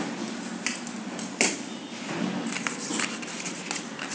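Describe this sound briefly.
Felt-tip markers and paper being handled: scattered light clicks and rustles.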